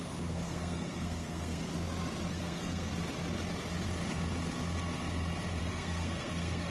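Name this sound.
combine harvester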